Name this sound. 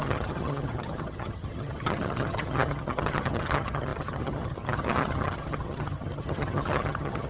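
wind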